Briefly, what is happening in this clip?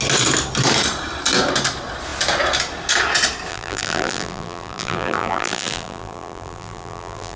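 Marbles running through a GraviTrax plastic marble run: many overlapping irregular clicks and rattles as balls roll along the rails and drop through the plastic tiles.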